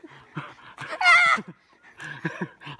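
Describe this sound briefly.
A boy laughing and giggling in short, breathy bursts.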